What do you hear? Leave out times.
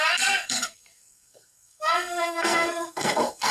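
Metal spatula scraping and knocking against an aluminium wok as diced meat is stirred.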